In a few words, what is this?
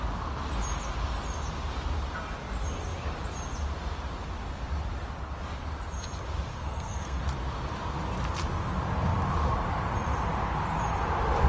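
bird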